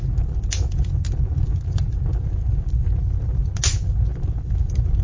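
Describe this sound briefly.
Fire in a fireplace crackling: irregular sharp pops and snaps over a steady low rumble.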